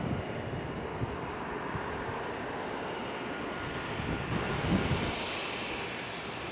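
Business-jet turbofan engines running with a steady rushing jet noise and a faint whine. Low buffets of wind on the microphone come just after the start and again about four and a half seconds in.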